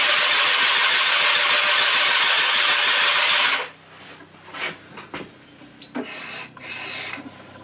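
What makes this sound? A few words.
scooter starter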